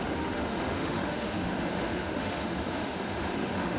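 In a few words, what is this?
freight train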